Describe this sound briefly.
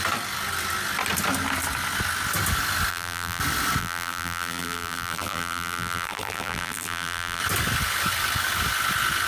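Automated aluminum-tube laser marking machine running: a steady high whine over a low hum.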